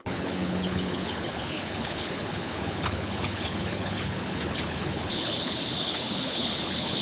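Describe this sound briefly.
Outdoor summer ambience carried by a chorus of insects.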